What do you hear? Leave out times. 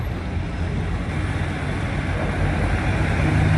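Road traffic noise with a large vehicle's engine hum.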